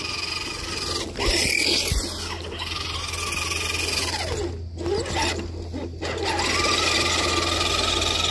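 Toy RC monster truck's motor whining as it drives over grass, its pitch rising and falling as it speeds up and slows, cutting out briefly a couple of times past the middle.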